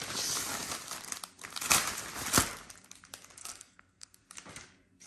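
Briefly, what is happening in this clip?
Thin plastic mailer bag and clear plastic sleeve crinkling and rustling in irregular bursts as a parcel is unwrapped and a folded shirt is slid out.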